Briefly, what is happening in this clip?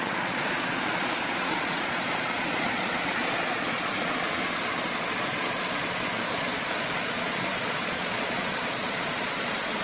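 Small forest stream cascading over boulders into a shallow pool: a steady rush of running water.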